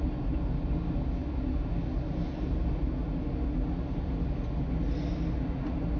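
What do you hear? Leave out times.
Steady low rumble and hum heard inside the driver's cab of a standing tram.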